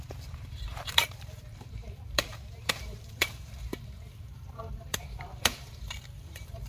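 Rotted coconut palm trunk being split and broken open to reach weevil larvae: about half a dozen sharp, irregular cracks and knocks over a steady low background hum.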